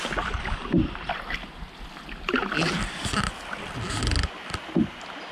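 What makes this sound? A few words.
canoe paddling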